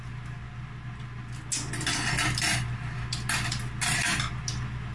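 Spoon and fork scraping and clinking against a plate, in a run of bursts that starts about one and a half seconds in, over a steady low hum.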